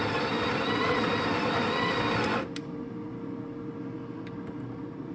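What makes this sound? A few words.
coffee grinder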